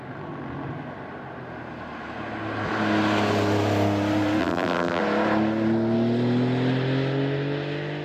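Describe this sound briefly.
Porsche 911 Carrera 4S's twin-turbocharged flat-six accelerating and slowing on a race track, its note rising and falling through the gears.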